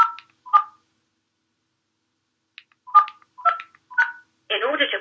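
Phone keypad touch tones (DTMF) as digits are keyed into an automated phone menu: three short beeps about half a second apart, a pause of about two seconds, then three more. This is a date of birth being entered. A recorded automated voice starts up near the end.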